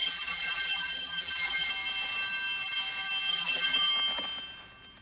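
A small altar bell (sanctus bell) struck once, giving a high, bright ring with many overtones that fades away over about five seconds. It marks the elevation of the consecrated chalice at the Eucharist.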